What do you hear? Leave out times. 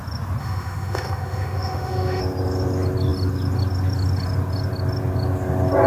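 Diesel locomotive air horn, CN 421's, sounding one sustained chord.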